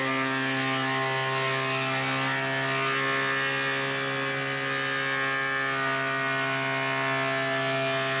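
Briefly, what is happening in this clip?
Holzmann HOB 305PRO jointer-thicknesser running in thicknessing mode, planing an oak board.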